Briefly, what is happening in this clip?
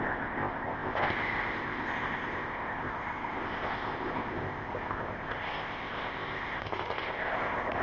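Ice hockey practice.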